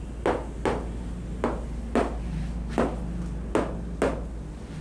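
A marker tapped against a whiteboard about seven times: short, sharp clicks at an uneven pace.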